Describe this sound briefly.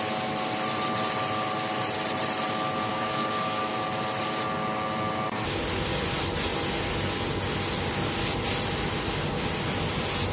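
Compressed-air spray gun hissing steadily as it sprays finish onto a hardwood table top, with a steady hum underneath.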